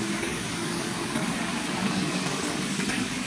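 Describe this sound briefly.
Heavy diesel trucks and cars driving up a steep road.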